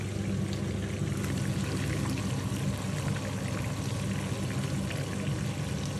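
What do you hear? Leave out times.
Butterflied fish deep-frying in a pan of hot oil: a dense, steady sizzle of fine crackles, with a steady low hum underneath.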